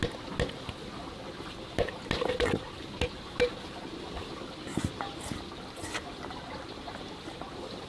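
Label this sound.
dove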